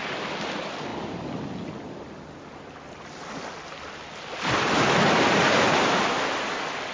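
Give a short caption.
Sea surf breaking and washing up a sandy beach, the noise swelling and falling away in several surges, with wind buffeting the microphone.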